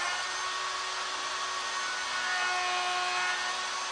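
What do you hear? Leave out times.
Wood router with a bullnose bit, run under CNC control on an ornamental mill, cutting a wooden table leg: a steady motor whine.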